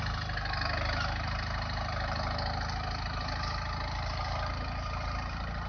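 Captain 250DI mini tractor's diesel engine running steadily under load as it pulls two loaded sugarcane trailers, slowly growing fainter.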